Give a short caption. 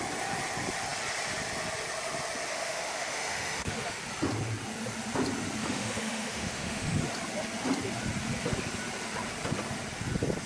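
Crane hoist running with a steady mechanical hum while it lowers a giant log on steel cables.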